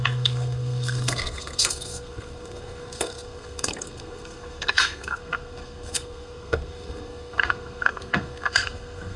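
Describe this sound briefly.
Hinged hand citrus press squeezing a lime over a plastic blender cup: scattered clicks and knocks as the press is worked, with juice trickling into the cup.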